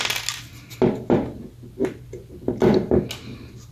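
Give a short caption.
Small plastic and metal parts handled on a table: an Allen key pushing M4 nuts out of 3D-printed slot adapters in a polymer rifle stock, with sharp clicks as the nuts pop out and small parts clatter, plus scraping.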